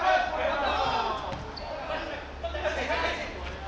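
Men's voices shouting and calling out on a football pitch, with thuds of the ball being kicked and a sharp thud near the end.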